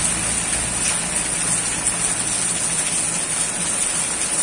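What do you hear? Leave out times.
Hard rain falling steadily on tree leaves, an even hiss with a few sharp single drops tapping close by.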